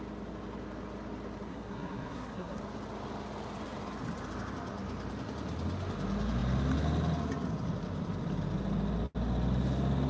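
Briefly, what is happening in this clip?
Heard from inside a car's cabin: a steady low engine hum while the car waits at a junction, with other cars passing outside.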